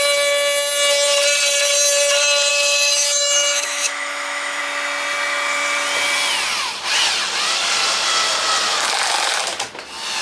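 Table-mounted router running with a steady high whine while plywood is fed past the bit. The whine stops about six and a half seconds in, giving way to wood rubbing and scraping.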